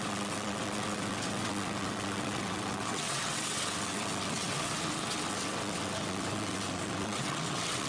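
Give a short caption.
Multi-purpose chopper-shredder machine running steadily while green plant material is fed in and shredded: a dense, even mechanical noise with a steady low hum underneath.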